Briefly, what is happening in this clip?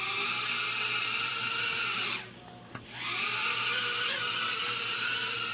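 Micro quadcopter drone's tiny motors and propellers whining with a high, wavering pitch as the throttle changes.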